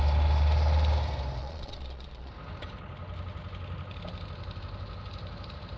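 Engine of a moving vehicle running steadily, heard from on board. A louder low drone stops about a second in, leaving the quieter engine sound.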